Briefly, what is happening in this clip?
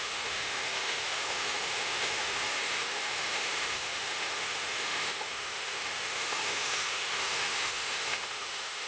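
Pork neck slices, mushrooms and onion sizzling on a hot grill pan: a loud, steady frying hiss.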